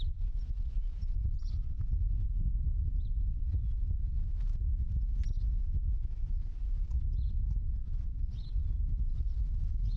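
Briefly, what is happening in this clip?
Wind buffeting a camera microphone: a loud, low, unsteady rumble with no engine note.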